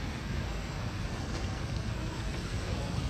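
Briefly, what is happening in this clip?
Steady rain hiss.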